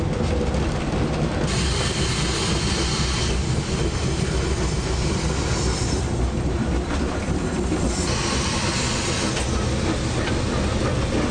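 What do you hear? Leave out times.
Mariazellerbahn narrow-gauge train running along the track: a steady rumble of wheels on rails with clickety-clack.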